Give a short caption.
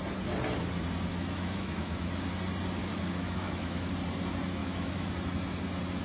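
Diesel excavator engines running steadily.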